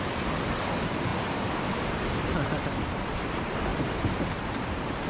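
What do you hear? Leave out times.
Loud, steady rush of river whitewater as the boat runs through a rapid.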